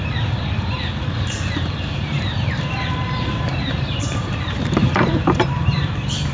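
A cleaver knocking against a fish on a wooden cutting board: one sharp knock about five seconds in, then two lighter ones in quick succession. Birds chirp in the background with short falling calls.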